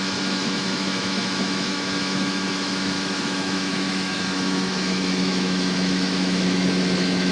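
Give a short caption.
Outboard motor running steadily at speed, driving a small open aluminium boat, over a constant rush of water.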